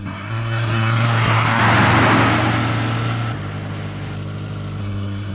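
A car driving past: engine and tyre noise swells to a peak about two seconds in, then fades back to a steady, quieter engine note.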